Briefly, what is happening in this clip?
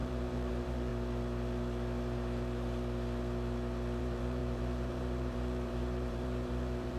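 Hot air rework station's blower running steadily, a constant hum of several tones over an even rush of air from the nozzle, as it blows on a circuit board's solder joints.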